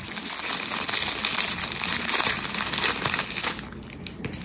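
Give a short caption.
Thin white wrapping sheets crinkling, rustling and tearing as they are crumpled and peeled off by hand, in uneven stop-start handfuls, with a few light clicks along the way.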